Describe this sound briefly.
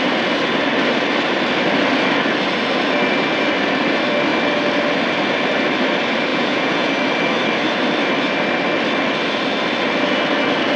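Shortwave static hiss from a Tecsun PL-880 receiver tuned across empty frequencies between stations, loud and steady, with faint whistles of distant carriers that come and go as the frequency changes.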